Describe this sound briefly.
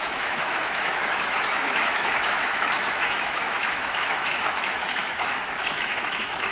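Audience applauding, starting suddenly and holding steady.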